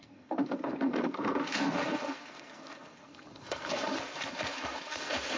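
Water splashing hard in two bouts, the first starting about half a second in and the second about three and a half seconds in, each a dense run of sharp slaps and spatters.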